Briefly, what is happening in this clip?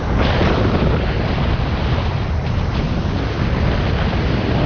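Wind buffeting a GoPro's microphone as the mountain bike goes fast, a steady loud rumble.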